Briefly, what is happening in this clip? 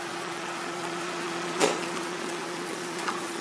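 Hot oil in a deep fryer sizzling and bubbling as battered pieces are dropped in, over a steady machine hum.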